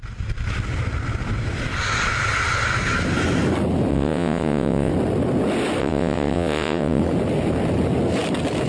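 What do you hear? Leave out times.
Loud, steady rush of wind over a helmet-mounted camera's microphone during a skydiver's freefall.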